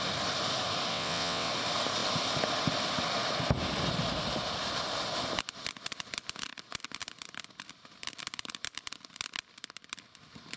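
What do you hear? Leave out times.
Ground fountain firework lit and spraying sparks with a steady rushing hiss and scattered crackles.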